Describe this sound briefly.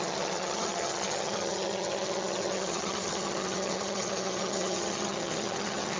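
Mercedes-Benz W196 Grand Prix car's 2.5-litre straight-eight racing engine running steadily at idle as it warms up.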